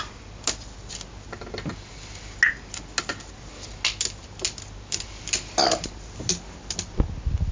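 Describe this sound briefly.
A Congo African grey parrot clicking and tapping on a window sill: irregular sharp clicks, some in quick runs.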